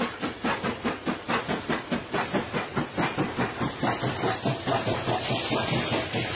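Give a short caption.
Steam locomotive hauling a train and coming closer.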